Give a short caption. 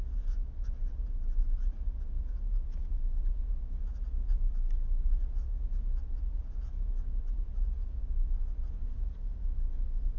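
Felt-tip pen writing on paper: faint, irregular short scratching strokes over a steady low hum.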